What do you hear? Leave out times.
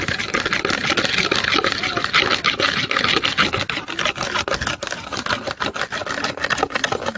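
Steel spoon whipping instant coffee, sugar and hot water in a bowl for dalgona coffee: rapid, continuous clicking and scraping of the spoon against the bowl. The mixture is still thin and dark, early in the long whipping.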